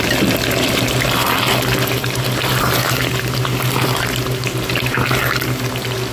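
Milk bubbling and simmering around pieces of beef and masala in a non-stick pan. A spatula scrapes and stirs through the curry several times.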